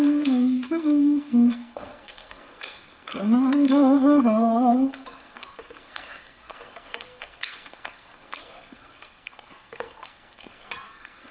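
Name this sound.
knife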